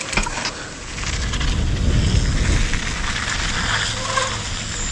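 Wind rumbling on a helmet-mounted action camera's microphone, mixed with tyre noise from a mountain bike rolling down a dirt trail; the rumble builds after about a second in.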